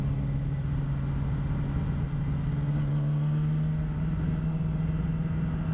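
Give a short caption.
Sportbike engine running at a steady cruise through curves.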